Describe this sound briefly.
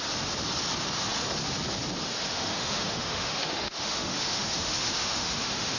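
Storm-driven sea: rough waves surging and breaking against rocks, with strong wind buffeting the microphone.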